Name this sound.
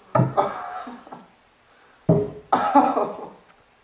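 human voice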